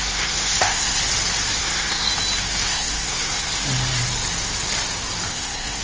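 Corned beef sizzling in hot oil in a nonstick frying pan, broken up and stirred with a spoon in the second half; the frying hiss fades slowly. It is being sautéed dry until toasted rather than left wet.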